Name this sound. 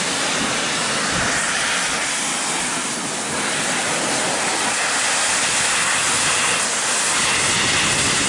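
steam locomotive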